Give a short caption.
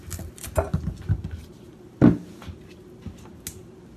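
Scattered light knocks, clicks and rustles of hands handling shake ingredients and containers in a kitchen.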